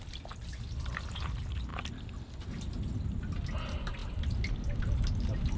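Water splashing and trickling as palm weevil grubs are washed, with scattered small splashes that grow a little louder over the stretch.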